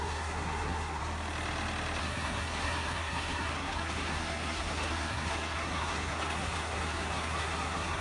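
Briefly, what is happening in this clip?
David Brown 1210 tractor's three-cylinder diesel engine running steadily as the tractor drives along.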